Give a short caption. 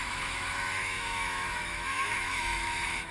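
Honda CRF250X dirt bike's four-stroke single-cylinder engine revving up and down as it is ridden through the gears, heard from an onboard camera with wind rushing over the microphone.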